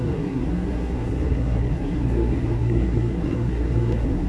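Steady low mechanical hum with a fixed tone, gently swelling and easing, and no distinct handling sounds over it.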